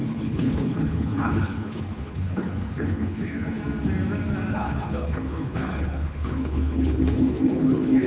Todos los años vamos a dar un paseito por Gandía, es una playa muy turística pero con tal de de estar cerca del mar... me vale!!jejeje Fuimos a coger unos helados y paseando por el paseo marítimo empezamos a escuchar a unos músicos de un hotel tocar Jazz, así que nos paramos a escucharles mientras tomabamos el heladillo. Me ha encantado ese contraste del trasiego de la gente, probablemente muchos ajenos a la música, y sin embargo, había varías personas sentadas fuera del hotel escuchando a los músicos, eramos pocos pero... me hizo disfrutar mucho de ese momento y esa mezcla entre el trasiego y el crear una pequeña burbuja para escuchar solo y únicamente a los músicos. Puedo decir que aunque parezca una tontería... ha sido un momento muy especial para mi... :)
Comunitat Valenciana, España